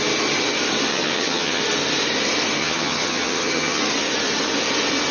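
Roborock S6 MaxV robot vacuum running with a steady hiss and a faint high tone, pushing against a bath mat that it cannot climb over.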